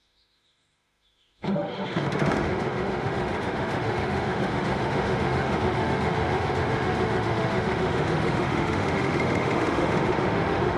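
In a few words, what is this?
motor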